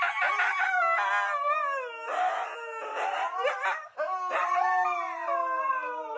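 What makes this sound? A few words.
husky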